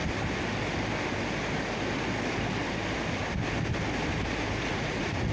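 Steady outdoor rushing noise, with a few short low buffets of wind on the microphone a little past halfway and again near the end.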